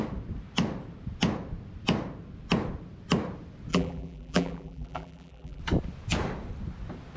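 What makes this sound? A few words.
hammer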